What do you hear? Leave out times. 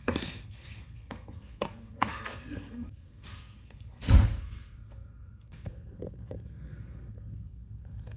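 Handling knocks and clicks of a hard plastic Pelican case as a worn wheel is swapped and a metal axle pin is slid through the wheel housing.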